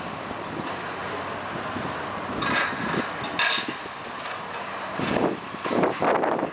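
Demolition excavator tearing into a stadium's wrecked steel and concrete structure: a steady rumble of machinery with several short bursts of scraping and crashing debris, two sharp ones in the middle and a louder cluster near the end.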